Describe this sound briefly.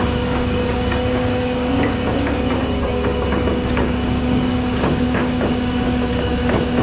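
Rollback tow truck's winch pulling a rolling tool chest up the steel deck, with the truck's engine running in a steady, unchanging hum under it. Scattered sharp clanks from the chain and the tool chest's casters on the deck plate.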